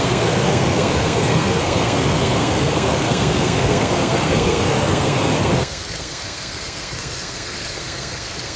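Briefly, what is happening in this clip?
Small rocky mountain stream rushing over little cascades: a steady hiss of running water.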